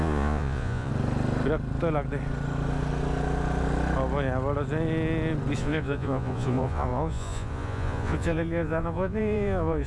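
Motorcycle engine running while riding, heard from the rider's seat, its steady drone shifting pitch a little about half a second in and again midway.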